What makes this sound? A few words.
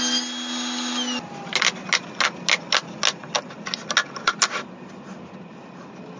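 table saw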